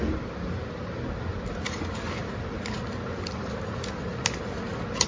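Steady room hum with a few short, sharp clicks and taps scattered through it, the loudest near the end: small handling noises.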